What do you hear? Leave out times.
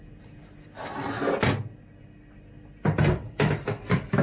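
Metal baking trays being handled in a kitchen: a series of separate knocks, clunks and scrapes as they are set on the stove's grates and slid onto oven racks.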